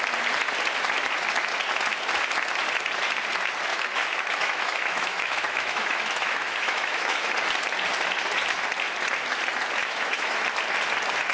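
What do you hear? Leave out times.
Audience applauding, many hands clapping at once in a dense, steady stream that holds at the same level throughout.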